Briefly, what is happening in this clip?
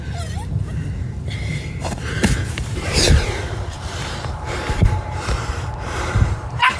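A few thumps and knocks against a low steady background.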